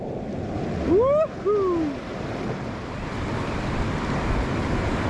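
Whitewater rapids rushing steadily around a kayak. Right at the start and again about a second in, a voice gives a short rising-then-falling whoop.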